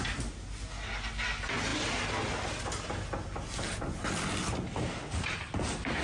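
Intermittent knocks and clatter of bakery work, over steady room noise: long wooden oven peels and baked pide being handled on the counter.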